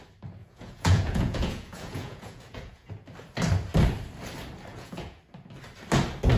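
Two people's feet landing hard on a hardwood floor during fencing jump-lunges: three heavy thuds about two and a half seconds apart, the later two each a quick double thud, with lighter steps scuffing between them.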